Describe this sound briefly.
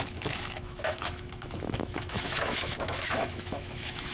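A hardcover picture book in a clear plastic library jacket being opened and its pages turned.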